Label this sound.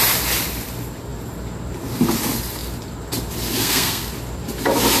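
leaf rake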